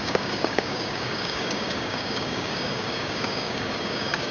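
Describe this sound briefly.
Steady chorus of night insects, with high, continuous trills that break off and resume.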